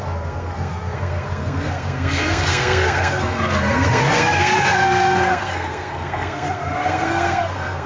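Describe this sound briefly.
Drift cars' engines revving hard, rising and falling in pitch as they slide sideways through the corners, with tyres squealing.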